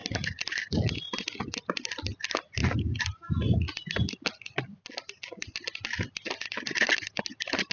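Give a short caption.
Handling noise from a small clip-on microphone held in the hand during a climb up concrete steps: dense, irregular clicking and rustling, with occasional low thuds of footsteps.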